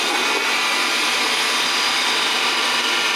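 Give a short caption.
Electric apple paste grinding machine running steadily, a constant motor whine with several steady tones over a rushing noise as the fruit is ground to pulp.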